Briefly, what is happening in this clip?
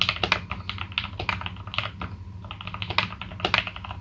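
Fast continuous typing on a KBD75v2 custom 75% mechanical keyboard with fully modded Zealios v2 tactile switches and GMK Dolch keycaps: a dense stream of key clacks.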